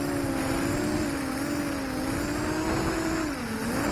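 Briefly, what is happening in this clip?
ZMR-250 FPV quadcopter's brushless motors and propellers whining, heard up close through its onboard camera. The pitch wavers up and down constantly with throttle changes.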